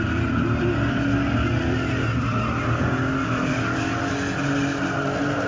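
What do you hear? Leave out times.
A Ford Sierra drift car's engine revving up and down hard as it slides sideways, with its rear tyres skidding and squealing on the tarmac.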